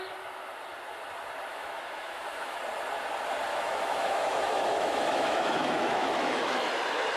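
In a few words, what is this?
diesel locomotive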